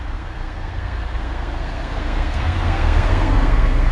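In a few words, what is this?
car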